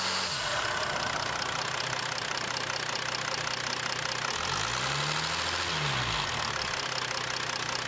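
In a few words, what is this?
diesel engine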